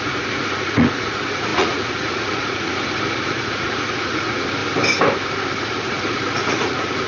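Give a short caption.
Steady droning hum of a kitchen appliance running, with a few sharp knocks and clinks of kitchenware.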